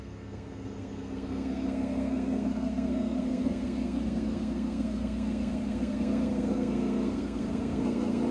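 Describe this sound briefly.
Ducati Panigale V4R's 999cc 90-degree V4, breathing through a full titanium Akrapovic racing exhaust, running on a chassis dyno.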